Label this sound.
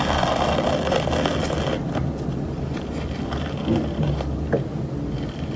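peel-off mask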